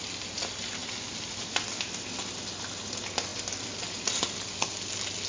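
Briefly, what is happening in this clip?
Bacon strips frying in a metal pan on the stove: a steady sizzling hiss with scattered pops of spattering fat.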